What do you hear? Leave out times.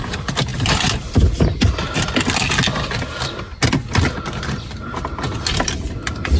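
Mercedes 190E Cosworth 16-valve four-cylinder engine idling, with irregular ticking from a tappy top end: the valve clearances were set on the loosest side after the rebuild.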